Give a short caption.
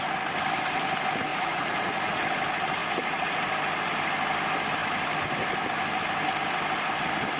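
Hitachi EX60 mini excavator's diesel engine running steadily at a constant pitch as the machine digs and loads spoil into a dumper.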